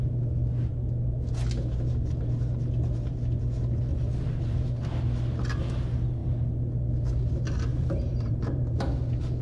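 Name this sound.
screwdriver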